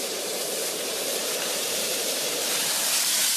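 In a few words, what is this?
frying food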